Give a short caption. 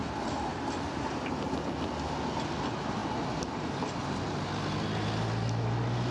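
Low-floor electric trams running on street track, with road traffic and wind noise around them.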